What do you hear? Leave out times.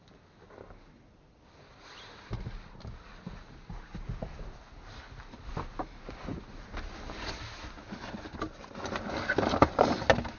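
Irregular knocking, clattering and rustling as someone moves about inside a Jeep's cabin and handles gear.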